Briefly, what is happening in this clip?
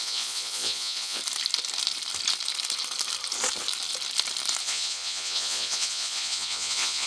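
Chicken skewers (yakitori) sizzling as they cook: a steady hiss with scattered small crackles and pops.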